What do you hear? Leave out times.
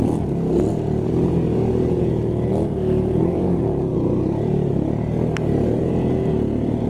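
Snorkeled ATV engine pulling through deep mud and water, the revs rising and falling with the throttle.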